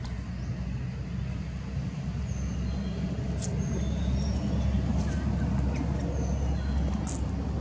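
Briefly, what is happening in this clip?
Low rumble of a motor vehicle's engine.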